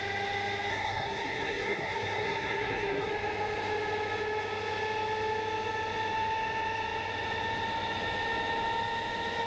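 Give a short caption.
Class 319 electric multiple unit's DC traction motors whining as the train accelerates, several tones climbing slowly and evenly in pitch together, heard from inside the carriage.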